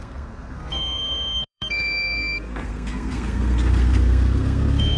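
Drone remote controller's low-battery warning beeps: a short high beep about a second in, then a two-tone beep about two seconds in. From about three seconds in a low hum swells and holds, its pitch creeping slowly upward.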